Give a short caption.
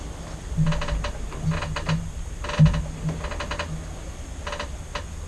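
Sailboat wheel steering at the helm clicking and creaking in irregular runs as the wheel is worked, with a couple of louder knocks.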